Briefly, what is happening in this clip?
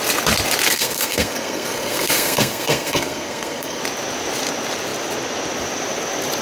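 A steady, high insect buzz carries on throughout.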